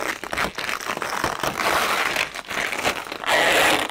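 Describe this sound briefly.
Clear plastic protective film rustling and crinkling in irregular loud bursts as it is peeled off a car's window frame and bunched up by hand.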